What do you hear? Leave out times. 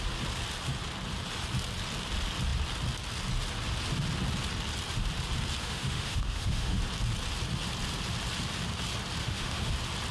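Heavy rain hitting a car's roof and windscreen, heard from inside the car as a dense steady hiss, with a steady low rumble underneath.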